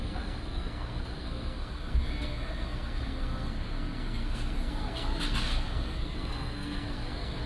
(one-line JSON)
{"title": "Jhongshan Rd., Rueisuei Township - Street corner", "date": "2014-10-08 16:05:00", "description": "Traffic Sound, Children", "latitude": "23.50", "longitude": "121.38", "altitude": "103", "timezone": "Asia/Taipei"}